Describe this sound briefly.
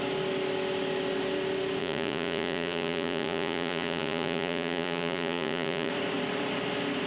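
An engine running steadily at constant speed: an even drone with a steady hum.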